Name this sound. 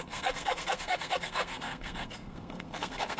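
hand saw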